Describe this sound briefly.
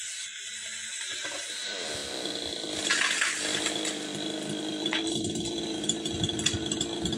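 Chainsaw running at high revs, cutting into the top of a tree trunk.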